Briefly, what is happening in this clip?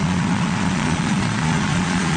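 BMW iX electric SUV running on a roller test stand.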